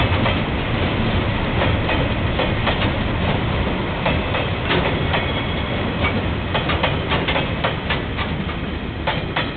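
A KiwiRail train passing, heard through a security camera's microphone: irregular sharp clicks, singly and in quick pairs, over a steady low rumble, the whole fading toward the end.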